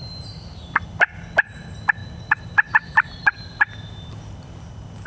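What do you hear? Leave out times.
Turkey yelps.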